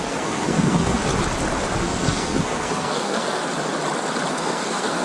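Shallow river riffle running over a rocky bed: a steady rush of flowing water.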